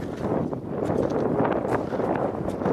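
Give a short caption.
Wind buffeting an exposed camera microphone: a steady rushing noise that swells and eases, with many small knocks and crunches through it.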